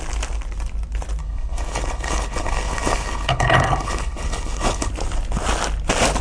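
A crinkly plastic mailer bag being handled and opened, with a continuous crackle of crumpling plastic and one sharper, louder crackle about three and a half seconds in.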